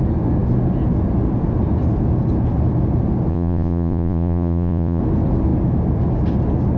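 Steady low rumble of cabin noise inside an Airbus A380 airliner, with a few faint clicks about six seconds in.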